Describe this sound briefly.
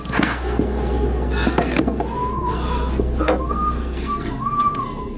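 A person whistling a slow, wavering tune, with a few sharp metallic clicks from a floor safe's handle and dial being worked.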